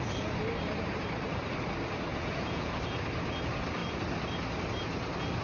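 Heavy diesel trucks idling: a steady low engine rumble. A faint high beep repeats about twice a second in the second half.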